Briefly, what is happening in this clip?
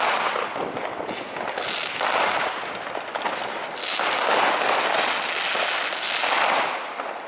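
Consumer fireworks.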